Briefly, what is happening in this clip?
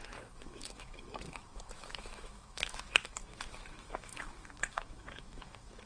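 Close-up eating sounds: wet mouth clicks and chewing of soft matcha cream cake, with short sharp clicks scattered throughout as a metal spoon works in a plastic tub.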